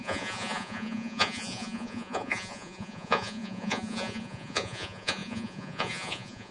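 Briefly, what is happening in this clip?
A spatula stirring shrimp and squash chunks in simmering coconut milk, scraping and knocking irregularly against the pan, with a low steady hum underneath.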